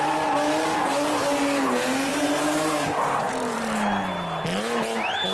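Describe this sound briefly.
A BMW E30 325 rally car's straight-six engine revs hard through a tight hairpin.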